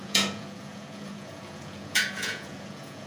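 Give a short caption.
Metal spoon stirring fish curry in an aluminium pot, knocking sharply against the pot a few times, over a steady low background hum.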